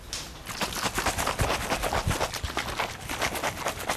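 Rapid, light footsteps on a hard floor: a quick run of clicks and knocks starting under a second in, with a few heavier thumps.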